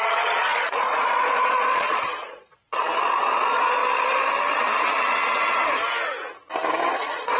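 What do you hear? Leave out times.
Badger 40-volt brushless cordless chainsaw cutting through a tree limb. The motor's whine wavers in pitch as the load on the chain changes.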